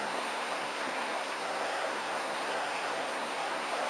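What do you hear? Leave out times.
Forest creek rushing over rocks in small rapids: a steady, even rush of water.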